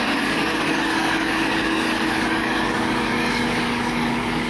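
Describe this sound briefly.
Claas Jaguar 960 forage harvester and the tractor hauling alongside it, running while chopping whole-crop barley and oats: heavy diesel engine noise mixed with the rush of the cutting and chopping gear. It grows slowly fainter as the machines move away.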